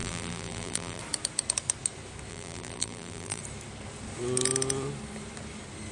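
Plastic toy excavator's arm joints clicking as they are ratcheted by hand: a quick run of about eight clicks between a half and one and a half seconds in, then a few single clicks later. A short voiced sound comes about halfway through.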